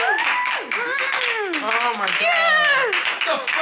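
A few people clapping, with high voices calling out excitedly over the claps.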